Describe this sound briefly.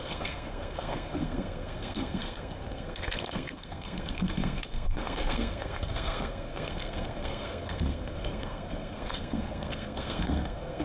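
Puppies playing on a hardwood floor: claws clicking and scrabbling on the boards, with bumps and knocks.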